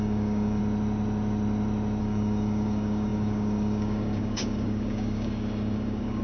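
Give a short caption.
Front-load garbage truck's diesel engine idling steadily, heard from inside the cab.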